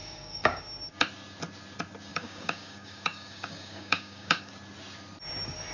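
Kitchen knife chopping green chillies on a cutting board: a string of sharp, separate strokes, roughly two a second and unevenly spaced.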